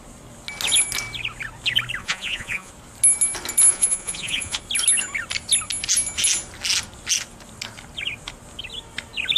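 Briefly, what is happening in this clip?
A pair of pet budgerigars chattering with rapid, rising and falling chirps and warbles.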